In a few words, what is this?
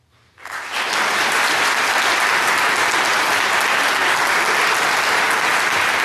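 applause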